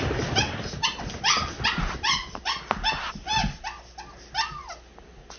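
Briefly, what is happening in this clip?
Red heeler (Australian cattle dog) puppy yipping at play.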